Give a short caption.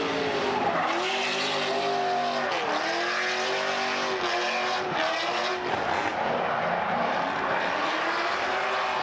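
Drift car's engine revving hard while its rear tyres spin and screech in a sideways slide, with tyre noise throughout. The engine pitch rises and falls over and over as the throttle is worked through the drift.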